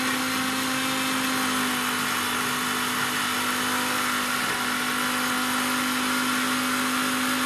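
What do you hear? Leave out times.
Bajaj Majesty electric mixer grinder running with a steel jar, grinding onion and garlic into a paste: a loud, steady whirr with a constant hum.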